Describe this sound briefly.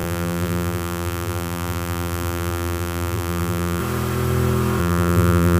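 A low instrumental drone.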